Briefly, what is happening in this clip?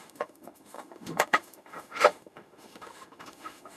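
Pliers pulling old metal staples out of a wooden canvas stretcher frame: a string of irregular sharp clicks, small metallic ticks and short scrapes as staples are gripped and pried out of the wood.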